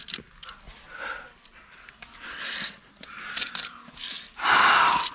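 A climber breathing hard on a via ferrata, with scattered metallic clicks and scrapes of climbing gear and a loud rush of breath or air on the microphone about four seconds in.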